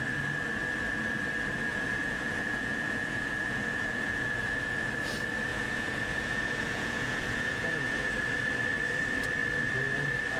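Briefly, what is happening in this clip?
Steady rush of airflow inside the cockpit of an SZD-50 Puchacz glider in flight, with a constant high tone running through it that rises slightly in pitch.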